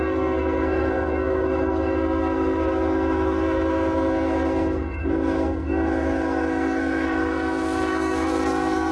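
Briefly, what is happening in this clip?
A grade-crossing warning bell rings steadily over the low rumble of an approaching diesel freight locomotive.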